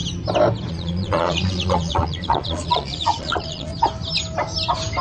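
Newly hatched desi chicken chicks peeping rapidly and continuously in short, high, falling chirps, with the mother hen's short low clucks breaking in every second or so.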